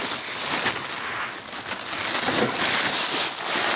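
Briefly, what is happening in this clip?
Cardboard mailing box being torn open by hand: loud ripping and crackling of cardboard and packing tape, with short pitched squeals now and then.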